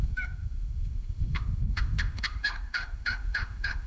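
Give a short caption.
Wild turkey hen calling.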